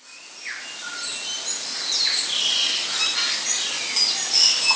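Several birds chirping and whistling, short calls and quick pitch glides over a steady background hiss, fading in over the first second.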